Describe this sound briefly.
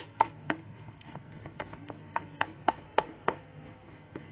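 A plastic-gloved hand stirring and working thick lotion cream mixed with powder in a large metal basin.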